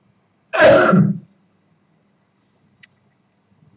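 A man coughs once, loudly and sharply, about a second in.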